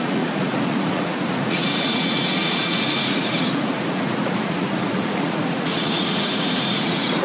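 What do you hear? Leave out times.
Cordless screw gun backing out the clutch pressure-plate spring bolts in short steps.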